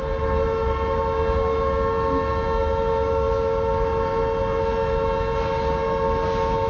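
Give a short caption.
A train horn held as one long, steady two-note chord over the low rumble of loaded open freight wagons rolling past.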